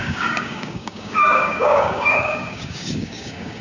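A dog giving short high-pitched cries, two of them, about a second and a half and two seconds in.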